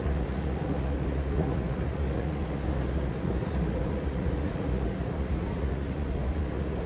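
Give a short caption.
Subway-station escalator running, a steady low rumble and hum of its machinery and moving steps.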